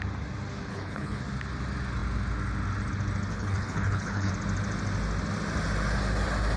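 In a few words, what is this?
vehicle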